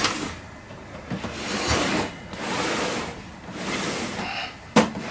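An Olivetti M24 computer and its keyboard being slid and turned on a workbench: a few swells of scraping and rubbing, with one sharp knock about five seconds in.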